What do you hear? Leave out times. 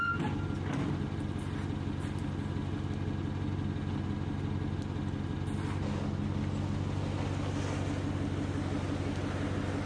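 Chevrolet Silverado pickup's engine idling steadily.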